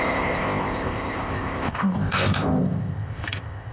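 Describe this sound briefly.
A heavy engine running close by, with a steady low rumble under loud noise from the moving camera.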